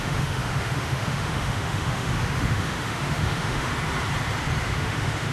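Steady low rumble of airport ground noise: jet airliners' engines running on the ground, mixed with road traffic, with no single event standing out.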